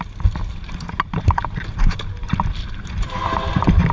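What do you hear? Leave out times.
Bicycle jolting along a railway track over sleepers and ballast, making a quick, uneven run of rattling knocks.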